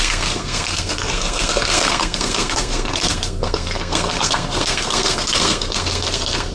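Newspaper crinkling and crackling as it is unwrapped by hand from a small diecast model: a dense, irregular run of crackles with a few louder ones.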